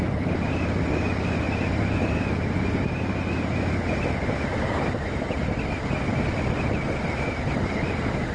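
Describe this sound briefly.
Motorcycle engine running under way, heard from the rider's own bike over steady wind rush on the microphone.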